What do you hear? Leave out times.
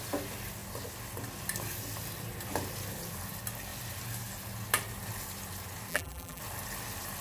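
Spatula stirring minced pork and bean sprouts in a thick sauce in a small pot over a high gas flame. The food sizzles steadily, with scattered scrapes and taps of the spatula against the pot.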